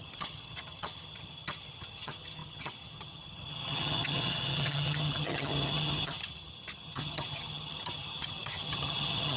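A basketball dribbled on hard pavement, bouncing about every half second or so. It stops for a shot, with one loud hit a little after the middle, then a few scattered bounces. A low hum swells and fades in the middle, and a steady high insect chirring runs throughout.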